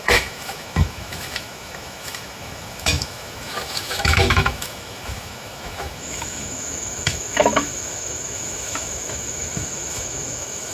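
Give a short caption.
Machete blade chopping into green bamboo: sharp knocks, often two in quick succession, at irregular intervals.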